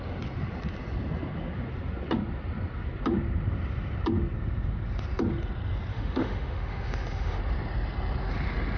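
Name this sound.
hammer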